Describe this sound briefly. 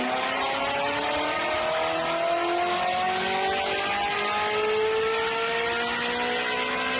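Ferrari F430 Scuderia's V8 running through an Fi Exhaust valvetronic exhaust on a chassis dyno.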